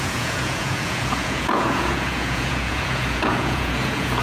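A few isolated knocks over a steady low background hum in a gym. The loudest, a sharp knock, comes about one and a half seconds in, and a softer one follows a little under two seconds later.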